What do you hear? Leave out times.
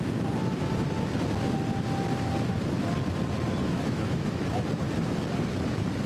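Steady wind noise buffeting the microphone of a moving motorcycle, with road and engine noise underneath.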